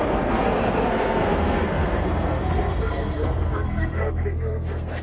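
Loud, steady helicopter engine and rotor noise, with a deep hum under it.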